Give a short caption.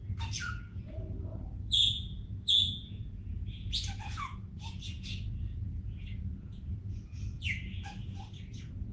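Pet budgerigar calling.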